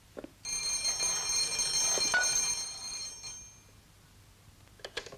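An old box telephone's bell ringing for about three seconds and fading out. A couple of sharp clicks follow about four and a half seconds in as the handset is picked up.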